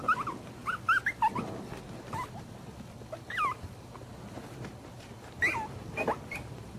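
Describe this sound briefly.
Maltese puppies play-fighting, giving short high-pitched yips and squeaks.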